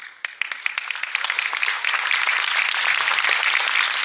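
Audience applause: a few scattered claps that quickly thicken into steady, dense clapping from the hall about two seconds in.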